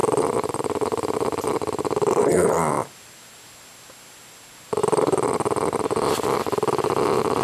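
Boston Terrier growling at a fly on the floor: two long, rough growls of about three seconds each with a short pause between them, each ending in a falling grumble.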